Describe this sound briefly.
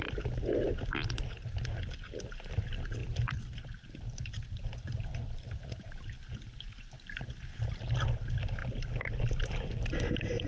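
Muffled, gurgling water sloshing over a GoPro camera held just under the surface, with a steady low rumble, uneven swells and scattered small clicks and knocks.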